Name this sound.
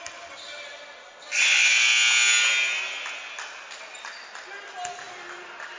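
buzzer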